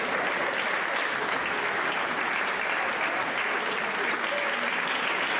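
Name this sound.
applause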